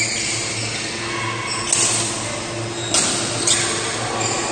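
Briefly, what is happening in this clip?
Badminton rally.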